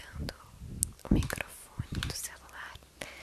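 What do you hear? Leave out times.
Fingers squishing and pressing a grainy foam slime full of beads close to a phone microphone, making many small sticky crackles and pops.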